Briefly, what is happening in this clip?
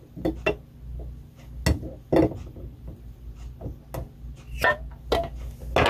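Metal lid of a sealed glass canning jar being pried off with an opener.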